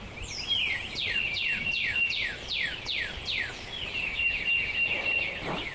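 Birds calling in bushland: a run of quick high whistles, each sweeping downward, about two or three a second, over a steady high trill.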